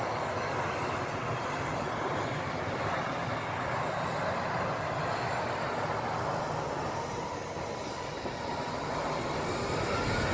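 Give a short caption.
Boeing 737-800's twin CFM56-7B turbofan engines running at high power close by.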